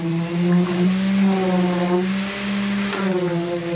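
A poker-type concrete vibrator on a flexible shaft runs in fresh concrete, consolidating a retaining-wall footing. It makes a loud, steady, high motor hum whose pitch shifts slightly a few times as the head works through the mix.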